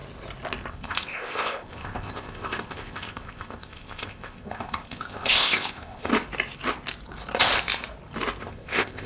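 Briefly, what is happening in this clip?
Close-miked eating sounds: a wooden spoon working rice mixed with spicy marinated crab in a glass bowl, and wet chewing with small clicks.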